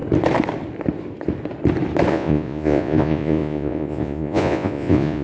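Fireworks going off: a continual run of sharp bangs and crackles at irregular spacing, some coming in quick clusters.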